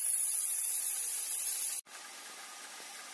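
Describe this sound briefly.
Metal lathe running with a tool cutting a large spinning metal disc for a centrifugal pump, a steady hissing machining noise.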